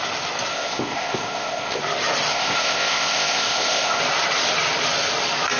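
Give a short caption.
Onions and ground mint-coriander masala paste sizzling in hot oil in an aluminium pressure cooker.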